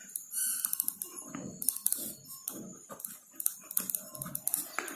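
Pen writing on paper: faint, irregular scratches and small taps from the handwritten strokes.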